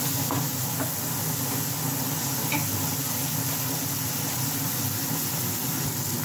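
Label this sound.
frying food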